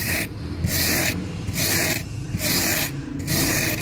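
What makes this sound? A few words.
wire brush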